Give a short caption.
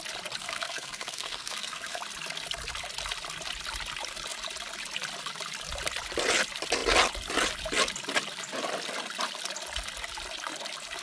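Water running steadily down a small mini-sluice over a green mat as wet paydirt is fed onto it from a bowl.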